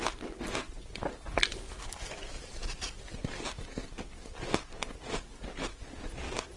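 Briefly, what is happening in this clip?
Close-miked chewing of shaved ice coated in matcha green tea powder: a dense, continuous crunching and crackling as mouthfuls are bitten and chewed.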